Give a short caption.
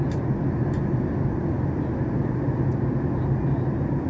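Airliner cabin noise in flight: a loud, steady rush of engine and air noise with a deep low hum.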